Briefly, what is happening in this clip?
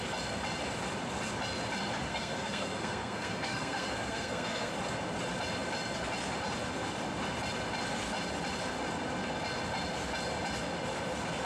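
Freight train of railway tank cars rolling steadily past, its wheels running over the rails in a loud, even, continuous rumble.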